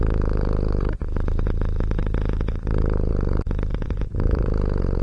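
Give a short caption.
A cat purring steadily.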